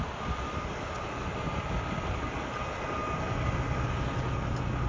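Fire truck engine running steadily at idle: a low rumble with a thin steady whine over it.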